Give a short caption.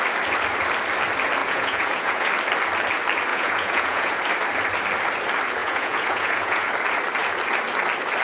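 Audience applauding steadily.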